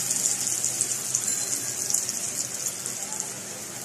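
Piyaju, fritters of split-pea lentil and onion batter, deep-frying in hot oil in a metal pot: a steady sizzle with fine crackling.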